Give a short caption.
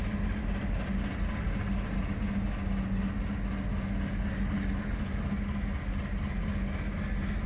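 Twin ALCO WDM-3A diesel locomotives, each with an ALCO 251 V16 engine, chugging loudly as they pull away and gather speed close by, with a steady heavy low throb.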